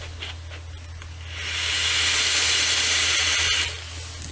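Hiss of a draw on a vape: air pulled through the atomizer of a fired mechanical mod, with the coil sizzling, starting under two seconds in and lasting about two seconds.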